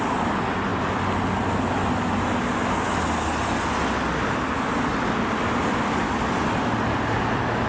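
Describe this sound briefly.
Jet airliner engines on low final approach.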